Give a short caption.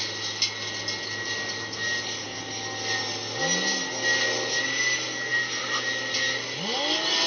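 Kawasaki 90ZV wheel loader's diesel engine running at a steady low idle.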